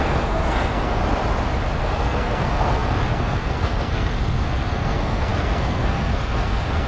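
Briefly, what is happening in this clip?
Car driving along a road: steady tyre, engine and wind noise with a deep rumble underneath.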